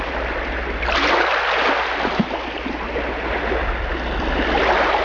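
Sea waves washing, a rushing noise that swells about a second in and again near the end, over a low steady hum.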